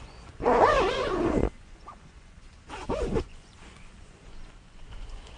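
A tent door zipper pulled along its curved track, a rasping zip about a second long whose pitch rises and falls with the speed of the pull, followed by a shorter zip a couple of seconds later.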